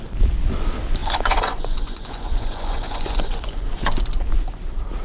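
Fishing reel being cranked hard against a hooked fish, its gears and drag ratcheting in clicking bursts, over a steady low rumble of wind on the microphone.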